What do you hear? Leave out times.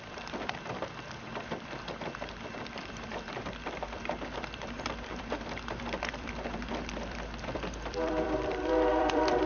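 Train rolling by with a steady rumble and scattered clicks of wheels on the rails.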